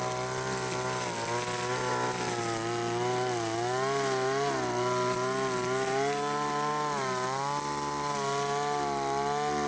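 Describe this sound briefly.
Two-stroke gas string trimmer running.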